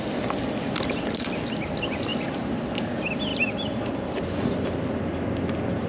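Steady outdoor background noise over open water, with a few short, faint bird chirps in the middle and a couple of sharp clicks about a second in.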